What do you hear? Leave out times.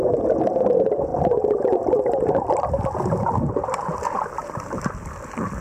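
Muffled rushing and gurgling of water around an underwater camera moving through the sea, with scattered clicks and knocks.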